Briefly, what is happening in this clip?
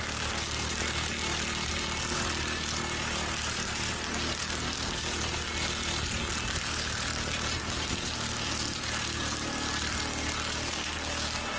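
A handheld DeWalt power tool running steadily with a flexible sanding disc pressed against the torch-burned carved wood, sanding the scorched surface.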